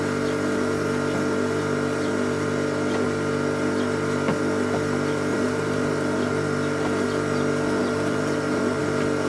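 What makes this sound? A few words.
pressure washer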